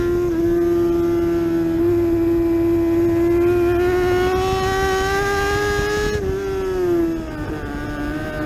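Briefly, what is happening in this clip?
Kawasaki ZX-10R inline-four racing engine heard onboard on track. Its pitch climbs, holds and sags through the corners in a low gear.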